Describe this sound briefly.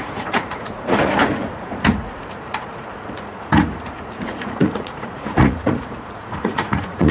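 A wheeled kayak trolley being pulled out from under a kayak and laid on its deck: a string of irregular knocks, clunks and scrapes, some of them sharp.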